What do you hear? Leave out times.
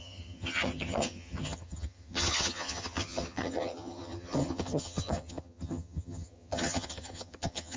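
Plastic foil blind-bag wrapper being crinkled and torn open by hand, in irregular crackling spells.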